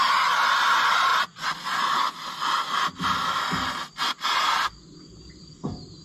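Motor oil pouring from a plastic jug into a tractor engine's oil filler: a steady rushing hiss that breaks up about a second in into uneven gushes with short gaps as the jug burps, then falls away about four and a half seconds in.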